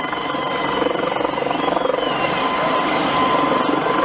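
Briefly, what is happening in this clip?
Helicopter running: a steady, continuous engine and rotor drone with a held tone in it.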